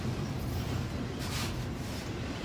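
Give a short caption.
Double-stack intermodal freight train's loaded well cars rolling steadily past close by: a continuous rumble of steel wheels on rail, with a few sharp clicks and clanks from the cars.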